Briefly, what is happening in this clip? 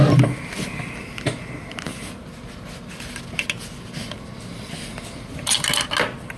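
Handling noises at an industrial sewing machine: fabric and a leather patch shifted and rustled under the presser foot.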